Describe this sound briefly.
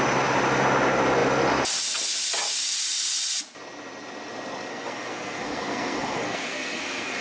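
CNC milling machine cutting steel plate with flood coolant: a steady hiss of spindle, cutter and coolant spray.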